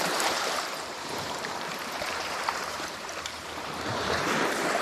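Small waves washing up over a pebble shore, a steady hiss that swells twice, near the start and about four seconds in.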